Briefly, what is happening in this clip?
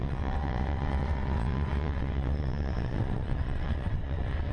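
A Triumph Street Triple R's 675 cc inline-three engine under way at speed, its pitch climbing steadily as it accelerates and dropping suddenly several times as the rider shifts or rolls off the throttle. Heavy wind rush on the mounted camera runs underneath.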